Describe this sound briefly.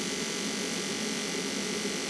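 A steady mechanical hum.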